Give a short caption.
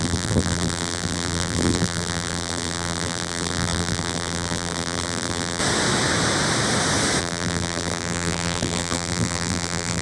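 Water gushing out of a lift-irrigation pipeline's circular delivery outlet and pouring over its rim into a concrete chamber, a loud steady rushing.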